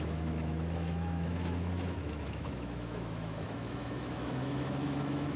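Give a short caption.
Side-by-side UTV engine running under way on a dirt road, recorded from inside the open cab. Its note steps up and down several times as the throttle changes.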